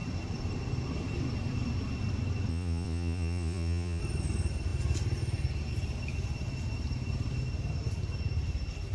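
Steady low outdoor rumble with a thin, steady high-pitched whine over it.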